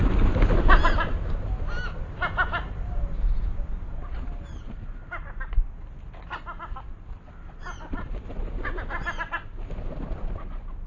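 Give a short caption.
Black-headed gulls jostling at a food dish: repeated short, harsh calls mixed with wing flapping.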